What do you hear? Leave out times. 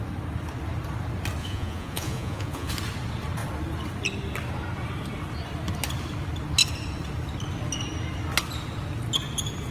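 Badminton rally.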